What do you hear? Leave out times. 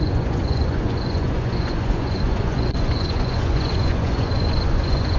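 Crickets chirping in a steady train of short, high-pitched pulses over rain, with a low rumble of thunder that swells and fades.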